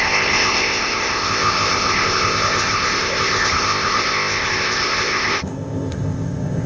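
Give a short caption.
xTool D1 Pro diode laser engraver running as it cuts plywood: a steady hiss and whir from its fans and air assist, with a few steady hum tones.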